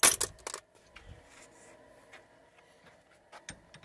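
Loose metal tools and parts clanking and scraping as they are handled and shifted, with a cluster of sharp clanks in the first second and scattered small clicks after. Two clunks near the end, the last as the truck's interior door handle is pulled.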